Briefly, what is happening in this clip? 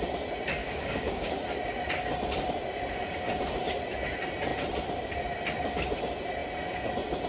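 Freight train of tank cars rolling past close by: a steady rumble of steel wheels on the rails.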